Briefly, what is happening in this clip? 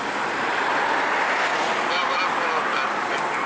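Handheld police radio transceiver hissing with static.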